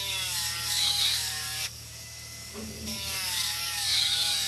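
Mini rotary tool spinning a titanium burnishing bit against the edge of a leather strip to burnish it. Its whine drifts in pitch and drops away for about a second in the middle.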